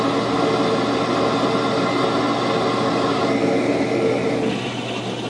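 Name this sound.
machine hum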